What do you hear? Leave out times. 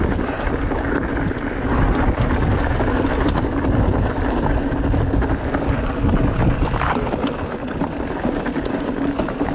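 Mountain bike riding over a rough, rocky dirt trail, heard from a camera on the bike or rider: tyres crunching over stones and the bike rattling in many sharp clicks and knocks, over a continuous rushing noise and a steady low hum.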